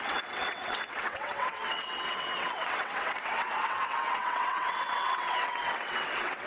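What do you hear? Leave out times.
A theatre audience applauding steadily, with voices calling out and cheering over the clapping throughout.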